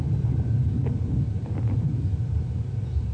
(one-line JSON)
{"title": "Waaw Centre for Art and Design, Saint Louis, Senegal - Contact Mics on Wire Fence", "date": "2013-04-17 14:00:00", "description": "Stereo contact mics attached to wire fence on rooftop of Waaw Centre for Art and Design. Contact mics by Jez Riley French, recorded on Zoom H4 recorder.", "latitude": "16.03", "longitude": "-16.50", "altitude": "6", "timezone": "Africa/Dakar"}